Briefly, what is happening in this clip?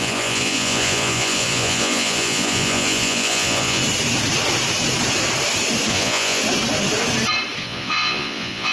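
Machinery in a corrugated-cardboard factory running with a steady, dense noise.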